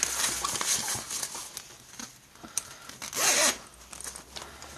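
Metal zip on a fabric zipped purse being pulled shut, a rough rasping run, with the loudest stretch about three and a half seconds in.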